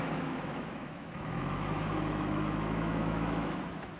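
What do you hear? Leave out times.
JCB 3DX backhoe loader's diesel engine running and revving up and down as the loader bucket scoops and lifts gravel.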